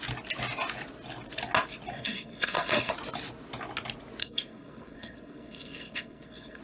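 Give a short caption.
Trading cards and plastic card sleeves being handled with gloved hands.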